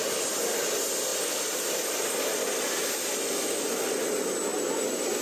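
Model jet turbines of a large radio-controlled Boeing 747-400 running steadily on the ground: an even rushing hiss with a high whine held on one pitch.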